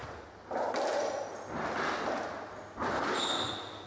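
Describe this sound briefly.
UK racketball rally on a squash court.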